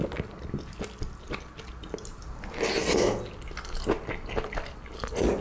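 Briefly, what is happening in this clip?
Close-miked chewing of seaweed from Korean seaweed soup (miyeok-guk) and gondre greens: many small wet mouth sounds.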